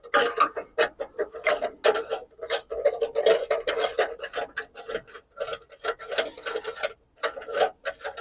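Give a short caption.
Rapid, irregular metallic ticking and clicking as the threaded stud of a bonnet pin is wound out by hand, turned a little at a time.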